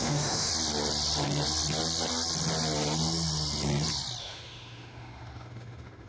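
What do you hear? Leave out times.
String trimmer running at high speed, cutting grass, its pitch wavering as the throttle is worked.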